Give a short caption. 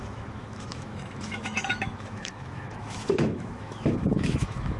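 Scattered knocks and scuffs over a low steady hum outdoors.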